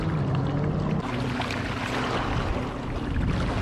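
Motorboat engine droning across the lake, a steady low hum that shifts up in pitch about a second in, with wind on the microphone and water lapping.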